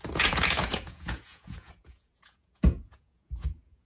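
A deck of oracle cards being shuffled by hand: a quick papery rustle lasting about a second, then a few short soft knocks as the deck is tapped and set down on the table.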